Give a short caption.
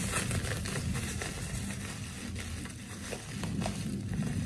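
Plastic bubble-wrap packaging being pulled open and unwrapped by hand: continuous crinkling and rustling with many short sharp crackles.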